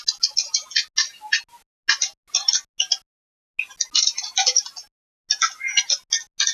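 Computer keyboard typing: quick runs of faint key clicks, with a pause of about a second midway.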